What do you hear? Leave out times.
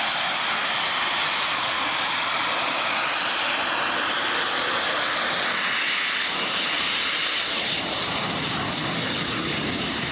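Volonaut Airbike's compact jet turbines running at flight power.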